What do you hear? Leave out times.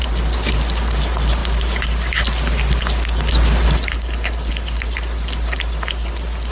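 Kitten chewing and licking chunks of wet canned beef: a steady string of small wet clicks and smacks. A steady low hum runs underneath.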